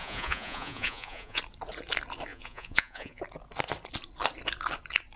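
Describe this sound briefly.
Close-miked chewing of crispy fried cauliflower pakoras: a string of irregular, crisp crunches and mouth sounds.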